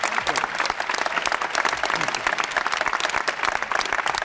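Outdoor crowd applauding steadily: many hands clapping in a continuous patter.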